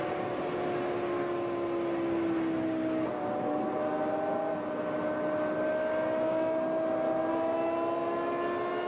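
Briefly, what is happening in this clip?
Supercharged V10 of a BMW E60 M5, heard from inside the cabin under way at speed.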